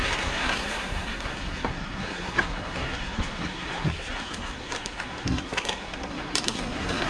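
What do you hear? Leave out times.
Mountain bike descending a dirt singletrack: wind buffets the microphone, tyres roll over the dirt, and the bike rattles with frequent sharp knocks over roots and bumps.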